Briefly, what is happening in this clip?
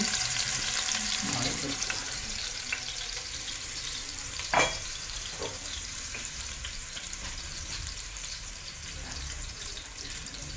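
Chopped garlic frying in hot oil in a metal kadhai, a steady sizzle that slowly fades.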